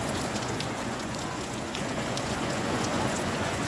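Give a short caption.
Heavy rain pouring onto pavement and shrubs: a steady hiss, with frequent sharp ticks of single drops hitting close by.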